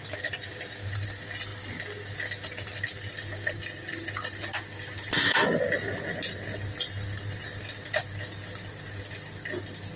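Portable gas stove burner hissing steadily under a wok, with one sharp loud click about five seconds in as the control knob is turned, and a few faint ticks.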